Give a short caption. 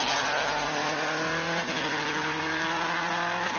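A rally car's engine at full throttle, pulling away and rising in pitch through the gears.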